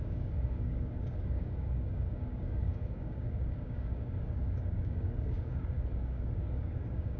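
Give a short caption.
Ship's machinery running: a steady low rumble with a constant hum over it. A few faint clicks sound over it now and then.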